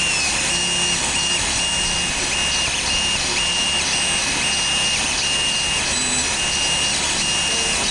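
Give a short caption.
Creality Ender 3 Pro 3D printer running mid-print: a steady whir of its fans under the whine of its stepper motors.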